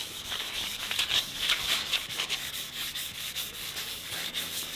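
Howard Feed-N-Wax being rubbed onto oak boards: a soft, irregular scratchy rubbing in short strokes.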